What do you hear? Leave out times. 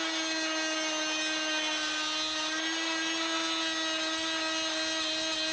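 Small handheld electric power tool running without a break with a steady high whine.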